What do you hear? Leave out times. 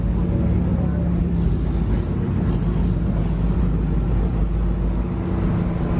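Car engines idling steadily, mixed with wind rumble on a sensitive camera microphone that was damaged in a drop.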